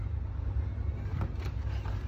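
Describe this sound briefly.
Steady low background rumble.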